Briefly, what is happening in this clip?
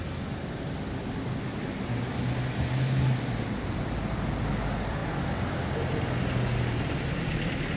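City street ambience.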